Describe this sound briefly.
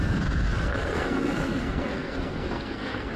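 Mountain bike riding down a dirt trail: tyres rolling over dirt and rock, with irregular clicks and rattles from the bike over the bumps and wind noise on the microphone.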